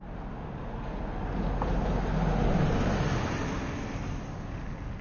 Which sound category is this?
Sound effects > Vehicles